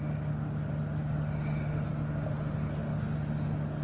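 A steady low hum with no change in pitch or level, and nothing else clearly heard.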